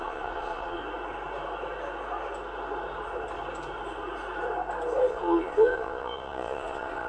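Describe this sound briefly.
A Yaesu FT-450 transceiver tuned to CB channel 27.185 MHz is receiving. Faint, hard-to-make-out voices from stations on the band come and go through a steady radio hiss.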